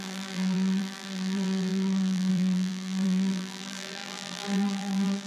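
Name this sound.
orbital sander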